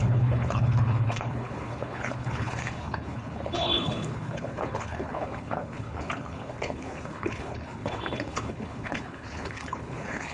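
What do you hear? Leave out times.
Close-up chewing and biting of a person eating rice, dal and onion saag by hand, with many small, irregular wet clicks of fingers mixing food on a steel plate.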